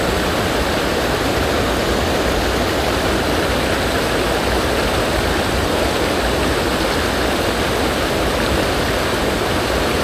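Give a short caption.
A small river's current rushing steadily over stones, an even, unbroken wash of water.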